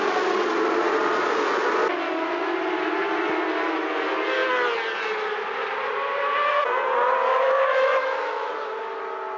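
A field of supersport racing motorcycles at full throttle: many engines revving together as the pack pulls away from the start, then bikes accelerating past with engine notes rising and falling in pitch.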